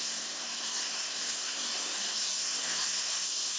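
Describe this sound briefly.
Twin model turbine jet engines of a 1/16-scale Airbus A330-300 RC airliner at takeoff power.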